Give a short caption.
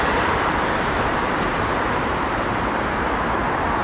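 City street traffic.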